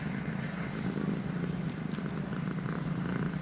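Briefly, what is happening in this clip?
Domestic cat purring steadily while her kittens nurse against her.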